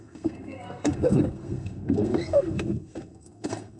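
Knocks and rustling from a phone being handled and set up on a car dashboard, the loudest knock a little over a second in, with some low muttering around the middle.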